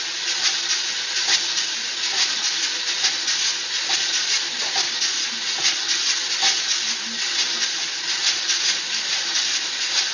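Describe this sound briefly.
Coffee beans rattling and hissing as they tumble in a hand-turned drum roaster over a wood-burning stove's fire. The sound is a steady dense rattle with fine ticks.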